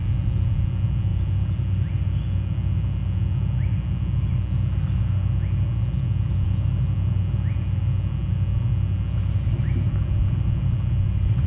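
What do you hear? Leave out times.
Steady low rumble on an outdoor live-cam's audio.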